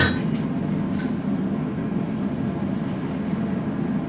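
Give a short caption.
Hand hammer striking a hot steel blade on an anvil in a few spaced, light blows.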